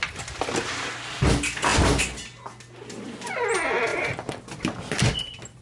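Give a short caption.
A door being opened and shut.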